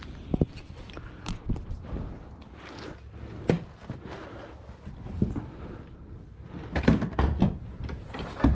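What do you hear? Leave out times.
Irregular clicks, clanks and scrapes of scrap metal being handled and cut: a brass hose bib on copper pipe worked with long-handled cutters.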